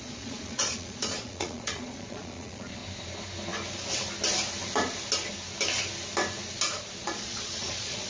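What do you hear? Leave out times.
Chopped tomato frying and sizzling in a metal karai on a gas stove, with a metal spatula scraping and clicking against the pan as it is stirred.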